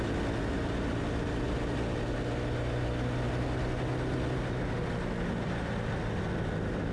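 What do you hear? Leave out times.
Racing kart's Honda GXH50 single-cylinder four-stroke 50cc engine running at race pace. Its pitch rises and falls gradually as the kart speeds up and slows through the corners.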